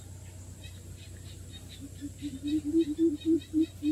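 Greater coucal (bìm bịp) calling: a run of about a dozen deep hoots that starts about halfway in, coming faster, rising slightly in pitch and growing louder.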